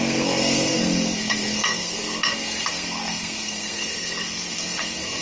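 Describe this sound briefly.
Butter melting and sizzling in a hot metal frying pan.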